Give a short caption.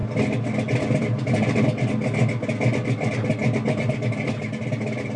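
1970 Chevelle's 468 big-block V8 running at idle.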